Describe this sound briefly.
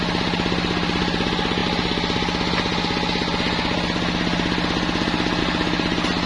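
Home-built circular sawmill running steadily while its large blade rips lengthwise through a Jenitri log: an even drone with a fast, regular pulse that does not change.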